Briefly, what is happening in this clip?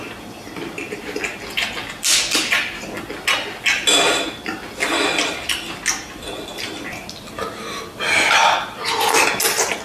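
Eating sounds: wet slurping and chewing of braised pork large intestine with rice, with chopsticks clicking against a metal bowl now and then.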